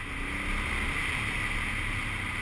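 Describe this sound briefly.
Suzuki DR-Z400S single-cylinder four-stroke engine running under way, its pitch rising and falling with the throttle, over a steady rush of wind and tyre noise.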